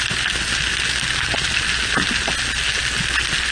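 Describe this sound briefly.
Steady underwater crackle of countless tiny clicks, the sizzling background of a coral reef typical of snapping shrimp, with a few sharper clicks standing out.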